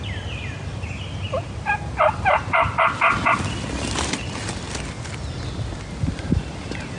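A wild turkey gobbler gobbles once, about two seconds in: a loud, rapid rattling call lasting about a second and a half. Small songbird chirps sound faintly before it.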